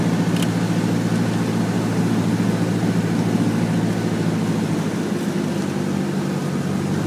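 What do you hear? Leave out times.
Single-engine Cessna's piston engine and propeller droning steadily, heard inside the cockpit during the landing approach.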